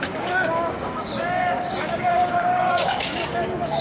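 Distant shouting voices on a football field, players and sideline team members calling out while the teams are set at the line. There is a short run of sharp claps or clicks about three seconds in.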